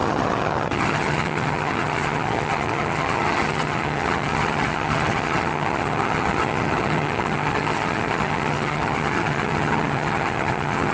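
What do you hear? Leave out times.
UH-60 Black Hawk helicopters running close by, their twin turboshaft engines and main rotors making a loud, steady whine and rotor noise.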